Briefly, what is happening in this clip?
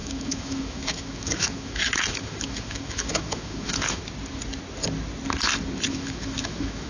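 Slime being squeezed out of plastic piping bags and stretched and folded by hand, giving irregular sticky clicks, pops and crackles.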